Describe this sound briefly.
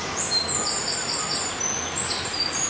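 Outdoor shoreline ambience: a steady hiss with many short, high-pitched chirping calls at several different pitches, some in quick pulsed runs and some sliding down.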